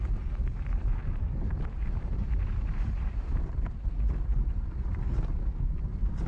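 Mountain bike ridden fast along a dirt trail: heavy wind rumble on the microphone over the rolling of the tyres, with scattered clicks and rattles.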